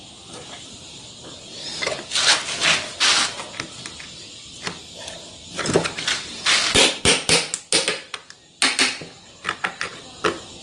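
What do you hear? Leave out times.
Intermittent metallic clinks and knocks as short pieces of steel square tubing and a clamp are handled and set down on a wooden workbench, with brief clusters of rattling taps.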